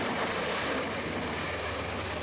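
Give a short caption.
Metro-North push-pull train led by a Bombardier Shoreliner cab car, with wheels clicking rhythmically over rail joints as it approaches.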